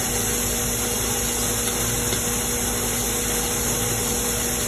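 Kitchen exhaust fan running steadily over the stove: an even whooshing hiss with a low, constant motor hum.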